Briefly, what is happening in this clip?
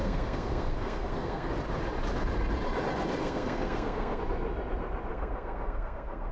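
Norfolk Southern freight train's cars passing at speed, steel wheels clattering over the rails.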